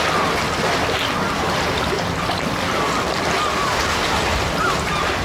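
Sea water lapping and splashing against a stone harbour pier, with wind, as a steady wash of noise. A few faint short calls rise above it now and then.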